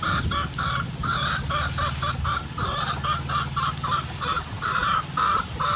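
Chicken clucking: a run of short, repeated clucks, two or three a second and slightly irregular, over a steady low hum.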